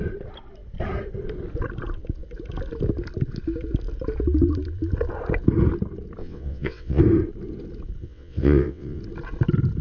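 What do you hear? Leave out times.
Muffled underwater sound picked up by a submerged camera: water rushing and gurgling against the housing as the diver moves, with many scattered clicks and knocks.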